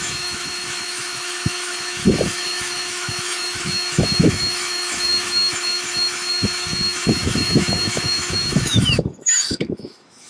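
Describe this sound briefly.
Ryobi cordless drill spinning an Allen wrench in a deck bolt hole, grinding out wet, rotten balsa core from under the genoa track.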